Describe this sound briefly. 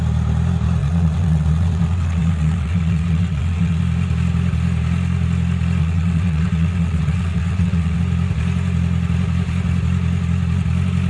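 Honda CBR650F's inline-four engine idling steadily through an Akrapovic exhaust.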